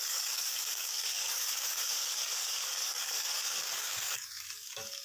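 Garlic-ginger paste sizzling in hot ghee while being stirred with a spatula, a steady frying hiss that cuts off abruptly about four seconds in, followed by a single short knock.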